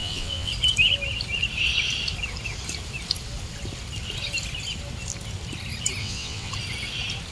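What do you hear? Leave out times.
Outdoor ambience: faint, short high-pitched animal chirps come and go over a steady low rumble.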